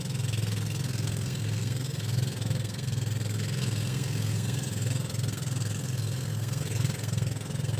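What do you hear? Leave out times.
Motorized outrigger boat's engine running steadily at cruising speed, a constant low chugging drone, with a hiss of wind and water over it.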